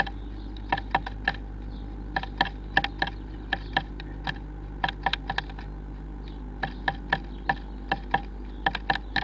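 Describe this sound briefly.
Blue tit pecking and tapping at the wood inside a nest box.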